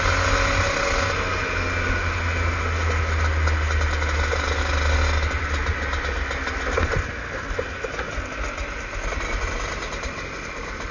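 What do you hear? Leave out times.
Onboard sound of a Rotax two-stroke kart engine running at speed.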